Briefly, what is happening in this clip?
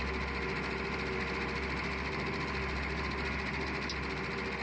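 Diesel engine of a Doosan wheeled excavator running steadily under working load as the arm digs and dumps sand, with a steady hum.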